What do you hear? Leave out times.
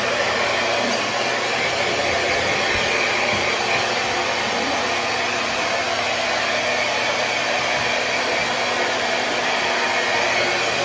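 Hair dryer blowing steadily, a constant rush of air over a motor hum, as the puppy is dried after her bath.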